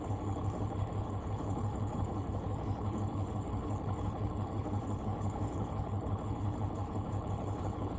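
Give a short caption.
Caterpillar C-9 ACERT inline-six diesel engine of a Neoplan AN459 articulated bus, heard on board, running steadily at one unchanging pitch.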